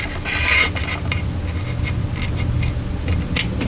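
Small clicks, ticks and scratches of a tiny screw and plastic RC-helicopter rotor-blade parts being handled and worked together by hand, with a short scrape about half a second in.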